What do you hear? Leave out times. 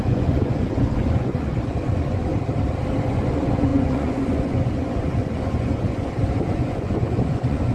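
BharatBenz bus running along a highway, heard from inside the driver's cabin: a steady engine drone and road rumble.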